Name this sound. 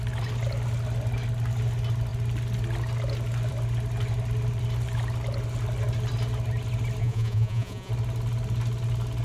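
electric motor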